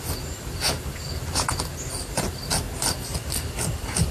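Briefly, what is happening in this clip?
A small dog's front paws scratching and digging in loose soil.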